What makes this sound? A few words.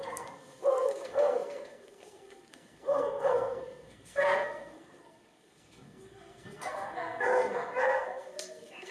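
dog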